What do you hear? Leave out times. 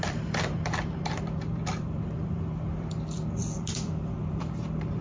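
Small screwdriver turning a screw out of a PowerBook 3400c laptop's chassis: a run of light, irregular clicks.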